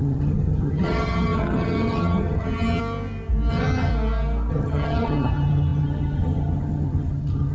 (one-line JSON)
{"title": "Kienitz, Letschin, Kirchencafe - concert, competing sounds", "date": "2015-08-29 21:15:00", "description": "Kienitz, at the river Oder, Oderbruch, Kirchencafe, a nice open air location for concerts and events, competing sounds from a jazz concert (by Manfred Sperling, Papasax and Nikolas Fahy) and the nearby harbour festivities\n(Sony PCM D50, DPA4060)", "latitude": "52.67", "longitude": "14.44", "altitude": "10", "timezone": "Europe/Berlin"}